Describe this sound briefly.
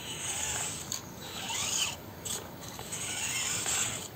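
Absima CR-18 Pro micro RC crawler's small electric motor and gears whining faintly in short bursts, the pitch rising and falling with the throttle as it crawls over rock.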